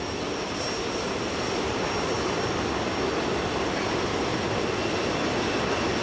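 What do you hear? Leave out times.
1926 Frisco 1522 steam locomotive and its train running along the rails, a loud, steady noise of train movement.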